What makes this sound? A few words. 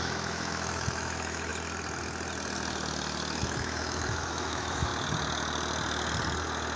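toy tractor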